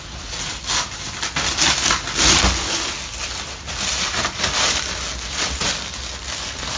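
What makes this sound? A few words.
plastic wrap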